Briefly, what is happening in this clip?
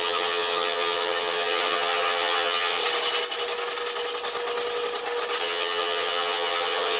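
A long gouge cutting into a large ash bowl blank spinning on a woodturning lathe: a loud, continuous scraping hiss as shavings tear off, over a steady hum.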